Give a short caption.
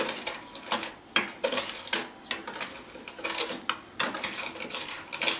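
A stainless measuring spoon stirs and scrapes inside a plastic measuring cup, mixing a miso-based seasoning sauce. It makes quick, repeated scraping and clicking strokes, with a few short pauses.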